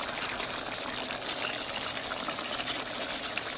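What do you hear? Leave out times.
A pot of thick tomato-based pork caldereta stew simmering, a steady bubbling.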